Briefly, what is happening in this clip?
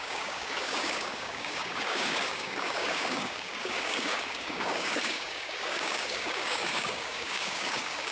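Wading footsteps through a shallow, stony river: water splashing and sloshing around the legs with each step, over the steady rush of the current.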